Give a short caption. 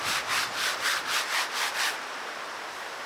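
A hand brushing sawdust off the freshly chainsawn face of a large oak log round.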